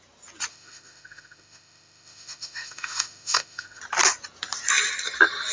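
Sports trading card pack being opened by hand: scattered light clicks, a sharp snap about three and a half seconds in, then crinkling of the pack wrapper.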